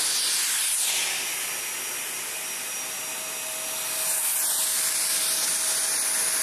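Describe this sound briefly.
A few faint clicks.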